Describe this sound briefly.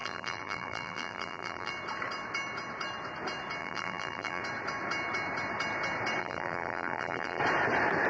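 NSW 82 class diesel-electric freight locomotives approaching and passing.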